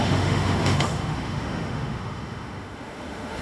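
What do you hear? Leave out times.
Miniature railway train rumbling along the track and fading as it moves away.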